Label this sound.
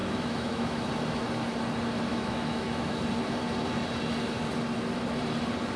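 mechanical hum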